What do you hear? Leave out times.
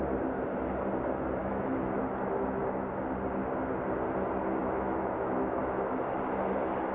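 A steady, unbroken drone: a rushing noise with a low hum of several steady tones beneath it, unchanging throughout.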